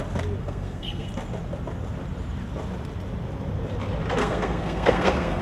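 Street ambience: traffic noise with a low engine hum that grows stronger near the end, and a few light knocks a little past the middle.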